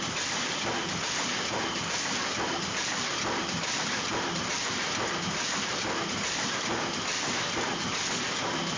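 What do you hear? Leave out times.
Pneumatic die-cutting machine running with its automatic feeder taking corrugated board sheets off the stack.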